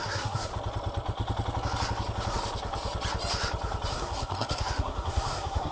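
Motorcycle engine running with an even, rapid pulse as the bike is ridden down a rocky dirt trail.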